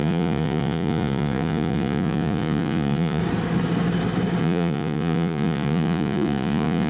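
Engine of a modified UAZ off-roader running steadily while it drives, with a constant hum and road noise; the pitch edges slightly higher about halfway through.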